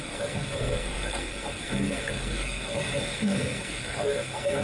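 Small waves lapping and slapping against the hull of a small boat at anchor, in irregular soft knocks over a low rumble.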